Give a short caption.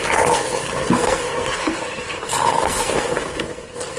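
A spatula stirring thick, cheesy risotto in the stainless-steel inner pot of an electric pressure cooker, making soft, irregular scrapes and knocks against the pot.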